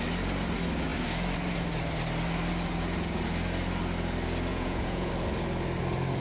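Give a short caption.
18 hp twin-cylinder engine of an LT1650 riding lawn tractor running steadily just after a cold start, with the mower blades not yet engaged.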